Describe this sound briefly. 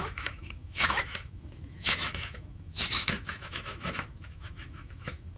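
Knife slicing a small red chili pepper into rings on a wooden cutting board.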